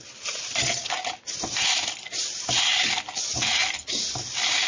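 Dry-roasted urad dal, chana dal and dried red chillies pouring from a metal pan into an empty stainless steel mixer-grinder jar, the hard grains rattling against the steel in about five surges.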